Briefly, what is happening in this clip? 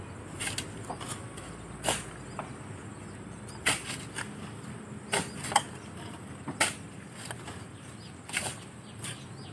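Steel shovels biting into river sand and sand being tossed into a pickup's bed.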